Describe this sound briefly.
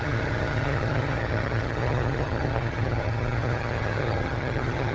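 BMW F 850 GS parallel-twin engine pulling steadily in first gear under load, climbing a steep dirt road at low speed with a passenger aboard.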